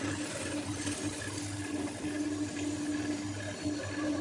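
Wood lathe running with a steady motor hum while a flat turning tool scrapes and cuts the face of a spinning wooden blank.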